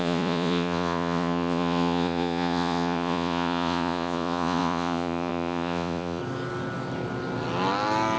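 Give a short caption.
Several radio-controlled model airplane engines droning at once, their pitches rising and falling as the planes fly and change throttle.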